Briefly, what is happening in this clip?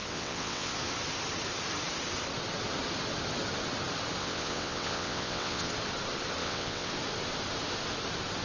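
Steady, loud rush of a cascading waterfall.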